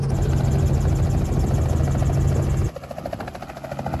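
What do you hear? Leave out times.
Light helicopter running.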